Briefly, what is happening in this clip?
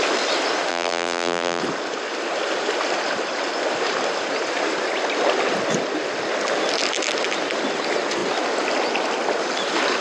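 Steady rush and gurgle of seawater lapping against the rocks at the foot of a breakwater.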